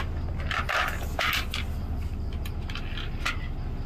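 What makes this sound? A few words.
sewing tools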